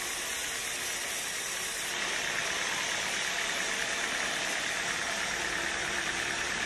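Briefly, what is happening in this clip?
Homemade band sawmill running steadily, its blade ripping lengthwise through a board of dry teak. The sound steps abruptly brighter and duller a few times.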